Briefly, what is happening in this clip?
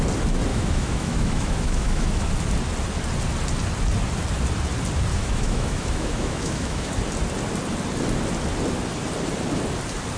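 Steady rain with rolling thunder.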